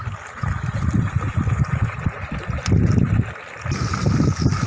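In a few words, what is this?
deep frying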